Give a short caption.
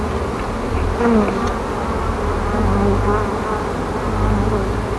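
Honey bees buzzing around an opened hive, with single bees passing close in wavering, rising and falling buzzes.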